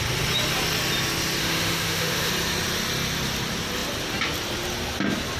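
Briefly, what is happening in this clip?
Steady low rumble of street traffic.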